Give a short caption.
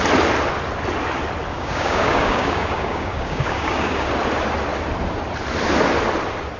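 Small waves washing on a shore.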